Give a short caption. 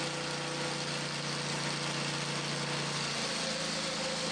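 Engine of a Hud-Son Oscar 36 portable bandsaw mill running steadily while its band blade saws through a soft maple log.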